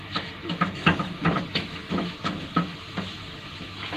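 Silicone spatula stirring and pressing a thick rice-flour dough around a nonstick frying pan, soft scraping strokes about three a second that ease off near the end.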